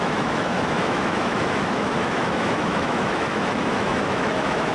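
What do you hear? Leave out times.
Whitewater river rapids rushing over rocks in a loud, even noise of water.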